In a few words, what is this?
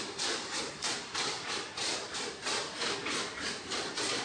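footsteps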